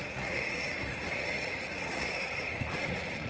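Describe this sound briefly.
Inline skate wheels rolling steadily over an asphalt road, a continuous rushing noise.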